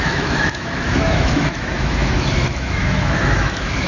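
Low, steady rumble of a car engine running in a covered concrete car park, with a soft regular beat about once a second.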